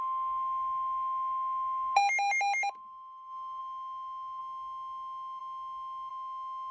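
Midland NOAA weather alert radio sounding the steady 1050 Hz warning alarm tone that comes before a National Weather Service warning. About one and a half seconds in, the tone is broken for under a second by fast beeps that alternate between two pitches.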